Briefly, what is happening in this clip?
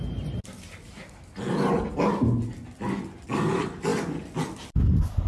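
Small puppies barking and growling as they play-fight, in several short bouts.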